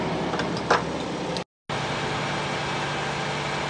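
Gilbarco Veeder-Root fuel dispenser running as E85 is pumped through the nozzle into a car's fuel tank: a steady hum, with a short click about a second in. The sound breaks off briefly just before the middle.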